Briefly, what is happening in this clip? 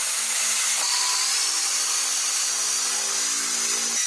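Handheld electric drill running steadily as its bit bores holes into a solid turned wooden wheel, the motor's high whine over the noise of the bit cutting wood.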